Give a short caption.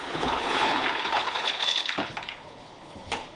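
Rehydrated popcorn kernels poured from a metal sheet tray into a plastic bin lined with paper towel.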